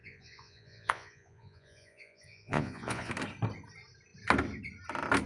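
Lid-lock switch of a Sanyo AQUA top-loading washing machine being worked by hand: one sharp plastic click about a second in, then three louder knocking clatters as its lever is pushed down to test whether it springs back and makes contact. Birds chirp faintly throughout.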